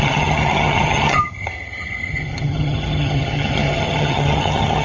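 A single shot from a PCP air rifle about a second in: one sharp crack with a brief ringing tone after it, over a steady background hiss.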